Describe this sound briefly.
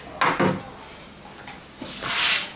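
Flat-pack drawer panels being handled and laid out by hand: a few separate knocks and clatters.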